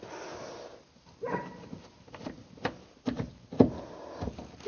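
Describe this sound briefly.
Metal hand tools clinking against each other on the truck floor.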